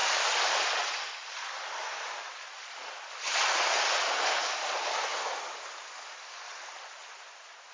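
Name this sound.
ocean waves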